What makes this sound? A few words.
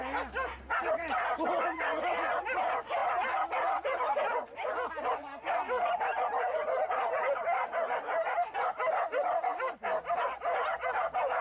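dogs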